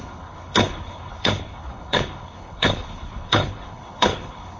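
Eight hammer blows at a steady pace, about one every 0.7 seconds, each sharp with a brief ring. They are tapping the new PVC sump pump discharge pipe into place through the cored hole in the curb.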